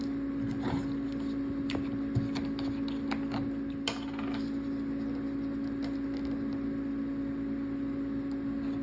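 A steady low hum of a running appliance or small motor, with a few faint clicks and taps of things being handled.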